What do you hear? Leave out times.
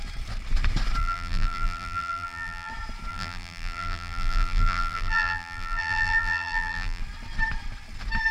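Mountain bike descending a leaf-covered dirt trail: tyres rumbling over the ground with knocks and rattles, wind on the camera, and a steady high-pitched whine from the bike that breaks off and comes back.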